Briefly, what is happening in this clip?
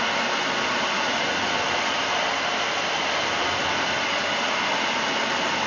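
Nine-head automatic stone polishing machine running, its rotating polishing heads grinding a wet granite slab: a loud, steady mechanical noise without a break.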